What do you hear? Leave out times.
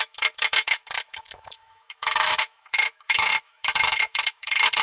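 Steel wood chisel pushed by hand through a clamped block of wood, paring out a curved recess.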